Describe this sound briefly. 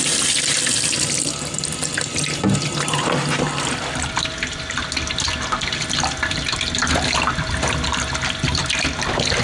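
Kitchen tap running into a stainless steel sink as fresh chicken eggs are rinsed and rubbed by hand under it, with light clicks and knocks as the eggs are handled.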